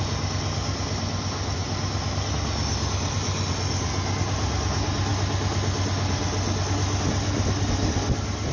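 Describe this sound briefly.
Chrysler 440 big-block V8 idling steadily, with a soft knock-like noise in its running that in person sounds more like a suction sound: a sign of something wrong inside the engine.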